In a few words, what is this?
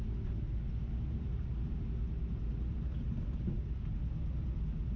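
car engine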